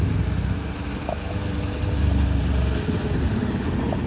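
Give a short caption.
Yamaha stand-up jet ski's engine running under way with water rushing off the hull.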